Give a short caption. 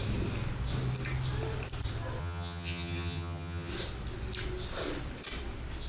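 Eating by hand: wet, sticky clicks and squishes of fingers pulling meat off a sauced fish head and working it into rice, with mouth sounds of chewing. The clicks come one at a time, a dozen or so, at irregular moments.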